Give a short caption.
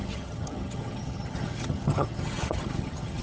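Close handling sounds of fingers scratching a cat's chin and head.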